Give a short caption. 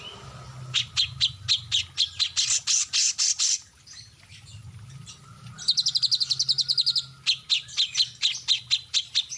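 Mixed songbird calls from a combined recording of cililin, cucak cungkok, kapas tembak and cucak jenggot.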